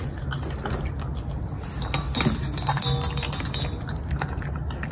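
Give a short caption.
English cream Golden Retriever puppy eating wet food from a stainless steel bowl: steady wet chewing and licking with many small clicks.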